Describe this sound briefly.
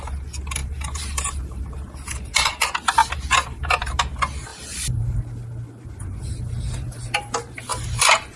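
Scattered small clicks and taps of hand work on a pressed-steel toy's parts.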